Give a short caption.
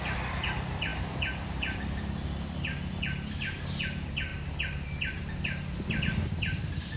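Tropical forest ambience.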